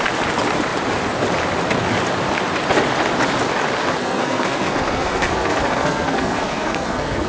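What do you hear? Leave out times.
Mountain bike rattling and knocking over a rough, stepped dirt path, over a steady rushing noise.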